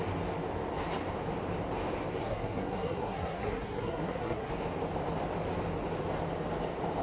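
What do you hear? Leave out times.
R160 subway train running through a tunnel, heard from inside the front car: a steady rumble of wheels and running gear with a constant hum and scattered clicks of the wheels over the rails.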